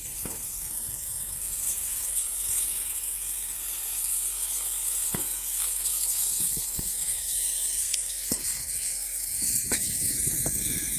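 Steady high hiss of water spray and steam over burning rubble, broken by scattered sharp cracks and pops from the burning debris.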